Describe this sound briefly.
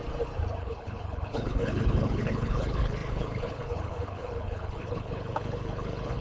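Motorcycle engine running at road speed, with wind buffeting the microphone in an uneven low rumble and a steady faint engine tone.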